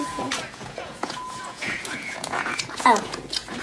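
Handling of the iMac keyboard's cardboard packaging as it is slid out of its box: scattered light knocks and rustles, with two brief steady high-pitched tones in the first two seconds.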